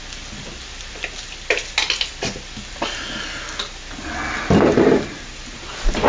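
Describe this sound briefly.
Kitchen handling noises: a few light clicks and knocks.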